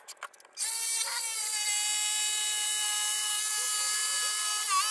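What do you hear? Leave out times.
Jigsaw cutting a curve through an MDF board.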